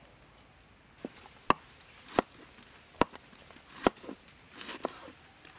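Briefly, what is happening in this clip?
A knife cutting red cabbage on a wooden board.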